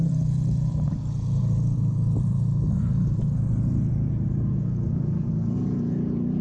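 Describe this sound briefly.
Off-road race vehicle's engine running hard at high revs close by, loud.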